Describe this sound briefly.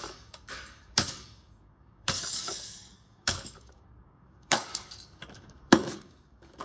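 A vintage GEC desk fan being smashed.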